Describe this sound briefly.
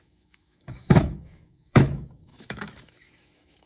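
Sharp knocks of a heavy brake caliper and hand tools being handled and set down on a workbench.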